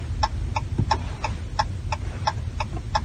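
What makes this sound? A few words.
hazard flasher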